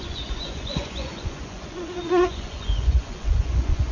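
A flying insect buzzing briefly past the microphone just past the middle, its pitch wavering, over faint high chirps and low wind rumble.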